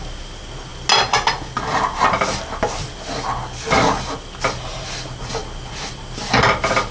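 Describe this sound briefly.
Wooden spatula stirring and scraping ragi flour and ghee around a metal kadhai as the flour roasts, in irregular strokes.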